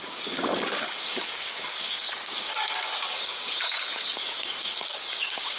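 A hooked river carp fighting at the surface close to the bank, churning the water with light splashes and sloshing, with a louder swish about a second in followed by scattered small splashes and clicks.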